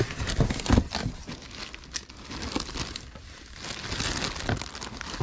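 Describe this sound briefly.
Plastic and paper packing material crinkling and rustling as hands pull it out of a cardboard box, with irregular crackles throughout.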